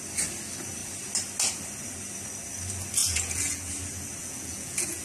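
An egg being cracked with a spoon into a small glass bowl: a few sharp taps and clicks of shell, the loudest a quick cluster about three seconds in.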